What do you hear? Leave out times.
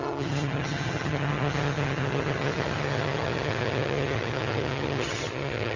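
Metre-gauge freight train of loaded cellulose wagons rolling past.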